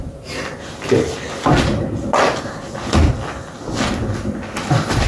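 Irregular knocks and rustles of players shifting their hands, knees and feet on a plastic Twister mat on carpet, about six in all, the loudest a thump about two and a half seconds in.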